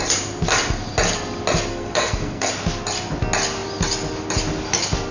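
Small serrated knife sawing along the rim of a metal tart ring, trimming off the overhanging pastry: short metallic scraping strokes, about two a second.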